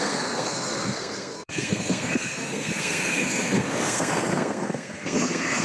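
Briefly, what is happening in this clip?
Jet aircraft on final approach passing low overhead one after another, their engines loud, with a whine that falls in pitch as each one goes by. The sound changes abruptly several times as one pass gives way to the next.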